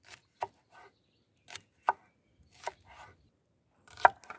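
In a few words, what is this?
knife chopping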